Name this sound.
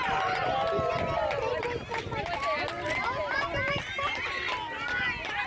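spectators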